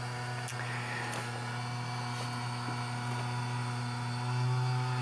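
A neighbour's motorised machine running with a steady low hum that swells a little near the end, then drops away sharply.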